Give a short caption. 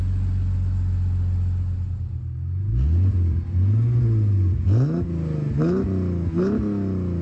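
BMW E46 325i's 2.5-litre M54 inline-six through aftermarket headers and a rear muffler, starting up and settling into a steady cold idle.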